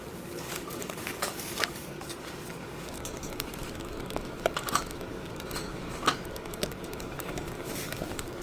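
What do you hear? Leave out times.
Wood fire crackling with irregular sharp pops in a small stainless steel wood-burning stove, with occasional clinks as split kindling is put in against the metal.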